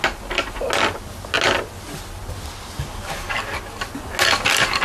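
Felt-tip marker strokes scratching across paper, short separate strokes with the loudest, a quick run of three, about four and a half seconds in.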